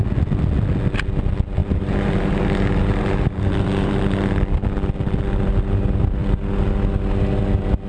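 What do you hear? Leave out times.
Helicopter engine and rotor running steadily in flight: a loud drone of several steady tones under rushing wind on the microphone.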